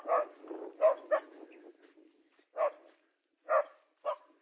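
Dogs barking at a king cobra: about seven short barks at uneven gaps, with a low growling rumble under the first barks.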